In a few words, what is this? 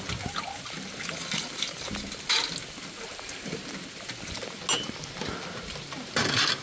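pouring water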